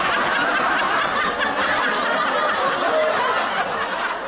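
Laughter, several voices at once, starting in quick ha-ha pulses and thinning into a fading chuckle by the end.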